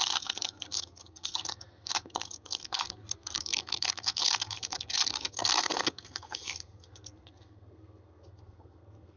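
Foil trading-card pack wrapper crinkling and crackling as it is torn open and the cards are slid out and handled, a dense run of irregular crackles and clicks that stops about six and a half seconds in.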